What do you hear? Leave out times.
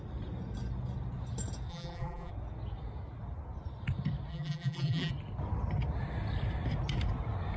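Hacksaw cutting through the steel spindle of a seized rear wiper arm: fairly quiet scratchy sawing strokes with a few sharp metallic clicks.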